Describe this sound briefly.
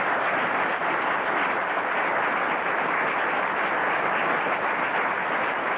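Theatre audience applauding steadily, many hands clapping at once.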